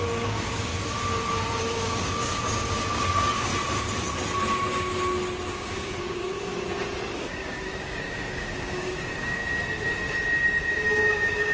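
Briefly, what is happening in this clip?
Freight cars of a Norfolk Southern manifest train rolling past close by, their steel wheels rumbling on the rail.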